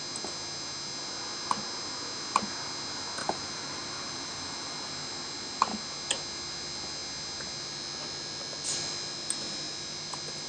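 Scattered clicks of computer keyboard keys being pressed, about ten in all and unevenly spaced, the loudest near the end, over a faint steady hiss.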